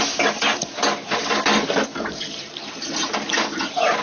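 Metal ladle stirring and scraping in a steel kadhai, with irregular clicks and scrapes against the pan, over a faint hiss of frying.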